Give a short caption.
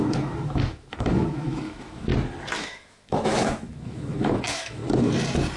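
A hand pressing and rubbing across a finished diamond painting canvas in repeated strokes, with sharp clicks as resin drills that were sticking up at the top are pushed down into their places.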